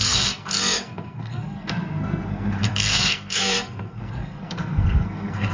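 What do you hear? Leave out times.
Electric band-saw blade sharpener grinding a sawmill blade tooth by tooth.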